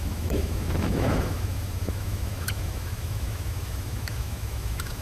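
A few light, sharp clicks of a screwdriver and small metal parts against a carburetor body as a mixing tube is unscrewed, the sharpest about half a second in, over a low steady hum.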